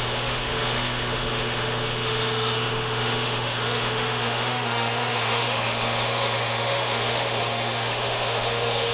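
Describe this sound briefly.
Fiat 1580 tractor's diesel engine running hard under full load while pulling a heavy sledge, with a steady, loud note.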